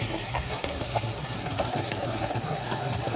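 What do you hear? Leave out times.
Plastic barrel and tarp dragged on a rope over asphalt behind a walking draft horse.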